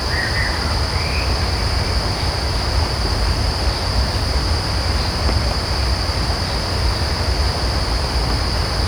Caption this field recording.
Cicada sounds, Bird calls, Zoom H2n MS+XY